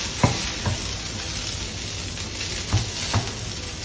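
Vegetable fried rice sizzling in a non-stick frying pan as a wooden spoon stirs and lifts it, with four knocks of the spoon against the pan, two about half a second in and two about three seconds in.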